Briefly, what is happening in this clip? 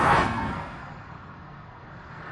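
Cars passing one by one on a freeway, unprocessed stereo microphones.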